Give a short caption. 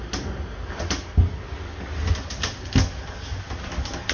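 Slow footsteps on a metal diamond-plate aircraft floor.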